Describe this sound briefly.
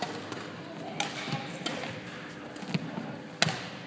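Badminton rally: sharp, irregular racket strikes on a shuttlecock.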